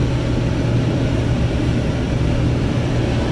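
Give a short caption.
Steady low vehicle rumble with an even hiss above it, unbroken and without pitch changes.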